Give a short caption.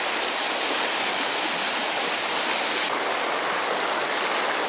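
Fast mountain river running steadily in a strong current.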